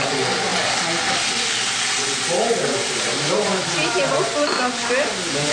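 Raw shrimp sizzling steadily in hot oil in a frying pan as they are tipped in and stirred with a wooden spatula.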